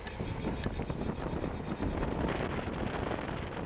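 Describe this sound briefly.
Wind buffeting the microphone of a camera riding low on a moving Kaabo Wolf King GT electric scooter, mixed with the scooter's tyre and road noise on asphalt: a steady, loud rush.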